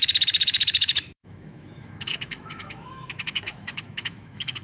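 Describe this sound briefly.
Caladi woodpecker calling.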